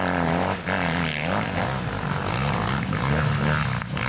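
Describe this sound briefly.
Several motocross bikes revving hard as they climb a sandy track, engine pitch rising and falling with the throttle and gear changes.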